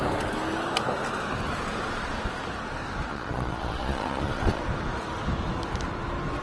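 Wind buffeting an action camera's bare microphone while riding, mixed with road and traffic noise.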